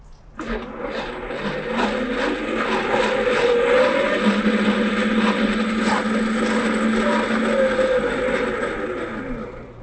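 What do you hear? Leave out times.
Power Wheels ride-on's electric drive motors and gearboxes running with the wheels spinning free, fed from a 20 V tool battery through a motor controller.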